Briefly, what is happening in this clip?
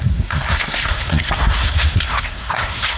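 Footsteps splashing and swishing through shallow muddy water and grass, a quick run of irregular splashes and rustles, over a steady rumble of wind on the microphone.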